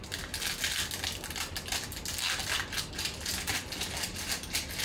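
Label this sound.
foil wrapper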